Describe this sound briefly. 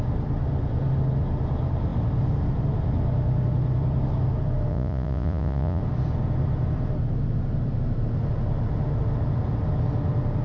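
Delivery truck on the road: a steady low drone of engine and road noise.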